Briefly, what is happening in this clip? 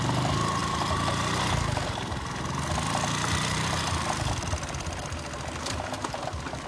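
An engine or motor running continuously.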